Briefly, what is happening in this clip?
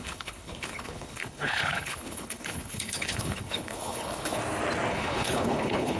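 A pair of harnessed donkeys walking and pulling a cart over gravel: a steady patter of hoofbeats and crunching gravel.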